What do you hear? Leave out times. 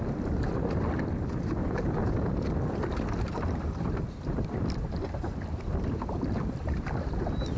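Wind buffeting the microphone, a steady low rush, with a few small clicks and knocks.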